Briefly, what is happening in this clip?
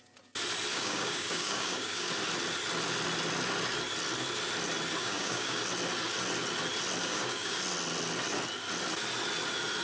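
Electric drill running steadily as a makeshift lathe, spinning an apple-wood handle while a blade scrapes and cuts the turning wood, with a steady high whine.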